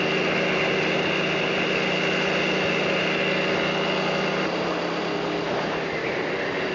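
Engine of a Mondial Turismo 80cc scooter running steadily while riding, with a steady rush of riding noise under it; the engine note drops slightly about four and a half seconds in.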